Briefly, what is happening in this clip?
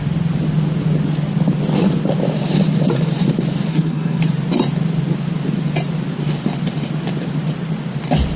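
A steady low hum with a thin, high-pitched steady drone over it, broken by scattered sharp knocks.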